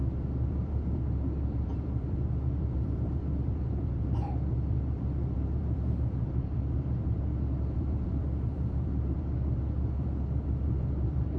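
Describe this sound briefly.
Caterpillar C13 ACERT diesel engine of a NABI 40-foot transit bus, heard from inside the cabin, running at a steady speed with a low drone that neither rises nor falls.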